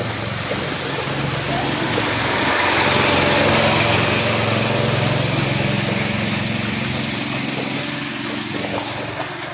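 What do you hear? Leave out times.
Small motorcycle engine running over a hiss of splashing water.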